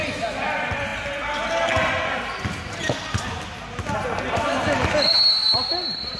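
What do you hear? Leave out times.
A basketball being dribbled and bouncing on a gym floor during play, over steady background chatter from players and spectators, in a large gym.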